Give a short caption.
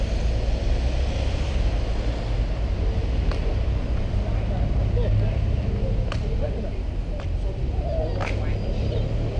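Wind rumbling over a bike-mounted camera's microphone while riding in urban traffic.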